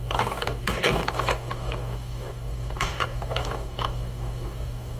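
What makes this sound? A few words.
computer keyboard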